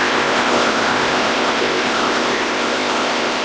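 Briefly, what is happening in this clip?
River in flood rushing past under a bridge, a steady loud rush of water.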